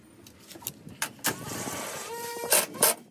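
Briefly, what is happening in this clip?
Makita 18V cordless impact driver running stainless steel bolts into rivet nuts: a few short bursts of the tool.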